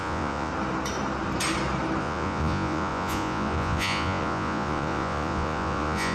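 About five sharp metallic clinks at irregular intervals, the strongest about one and three and a half seconds in, over a steady hiss.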